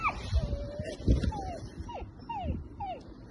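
A dog whining: a string of about seven short, high whines that each slide downward in pitch, one held a little longer, with a few soft low thumps underneath.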